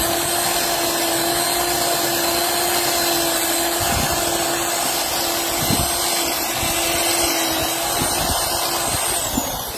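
A handheld power tool running steadily at high speed, then switched off about nine seconds in and spinning down, its pitch falling as it slows.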